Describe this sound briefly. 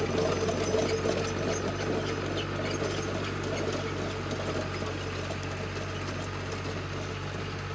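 New Holland 480 tractor's diesel engine running steadily under load while it drives a rotavator through the soil.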